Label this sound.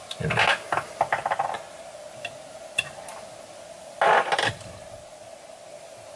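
fly-tying vise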